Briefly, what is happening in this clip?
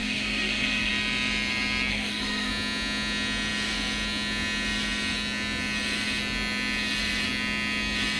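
Electric hair trimmer buzzing steadily as it cuts short afro hair.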